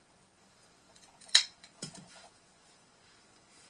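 Scissors snipping through a peacock feather's quill: one sharp snip about one and a half seconds in, followed by a fainter click.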